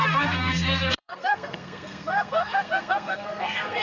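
Teenagers' overlapping voices and shouting inside a school bus over the steady low hum of its engine, cut off abruptly about a second in; then a group outdoors yelling in short, excited shouts.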